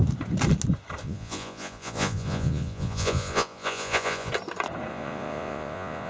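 Metallic clicks, clinks and knocks of a PTO transmission shaft being handled and pushed onto the tractor's splined PTO shaft, over the first three and a half seconds.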